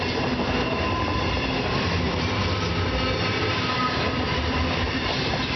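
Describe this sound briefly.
A container freight train rolling past, its wheels clicking over the rail joints while squealing tones rise and fade over the steady rumble.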